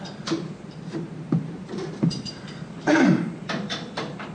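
Scattered metallic clinks and knocks from a Brunswick A2 pinsetter's steel frame and parts as a person climbs onto it and sits on the frame, the loudest knock about three seconds in.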